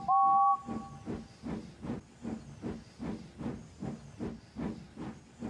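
Steam locomotive chuffing steadily at about three puffs a second, with two short toots of a two-tone steam whistle near the start. The chuffing stops just before the end.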